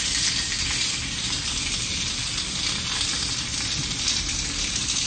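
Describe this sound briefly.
Egg frying in chili oil on rice paper in a nonstick pan: a steady sizzle.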